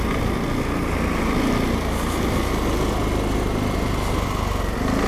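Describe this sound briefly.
CF Moto 520 L ATV's single-cylinder engine running while riding through snow.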